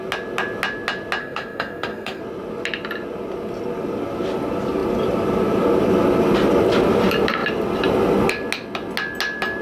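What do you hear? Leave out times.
Hand hammer forging red-hot wrought iron on an anvil.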